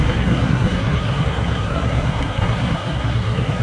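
Harley-Davidson Softail Slim's 107 cubic inch Milwaukee V-twin idling steadily through its shotgun-style exhaust, with an even low pulse.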